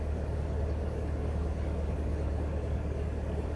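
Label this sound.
boat engine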